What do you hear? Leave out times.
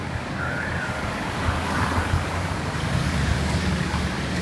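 Fire department pickup truck's engine running as it pulls out and drives off: a low, steady rumble over a rushing background noise.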